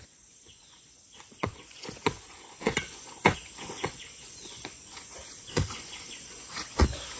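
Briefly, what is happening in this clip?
A hoe striking dry soil and leaf litter in a series of sharp, irregular chops, over a steady high drone of insects.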